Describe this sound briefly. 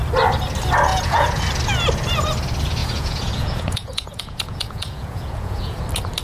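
German Shorthaired Pointer puppies whimpering and yipping.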